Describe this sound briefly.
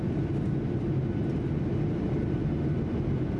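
Steady cabin rumble of a Boeing 737-800 on the ground after landing, its CFM56 engines running at low power as it taxis.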